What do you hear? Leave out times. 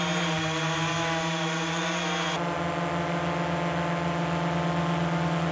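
Three DJI Mavic Pro drones' motors and propellers buzzing steadily, one after another.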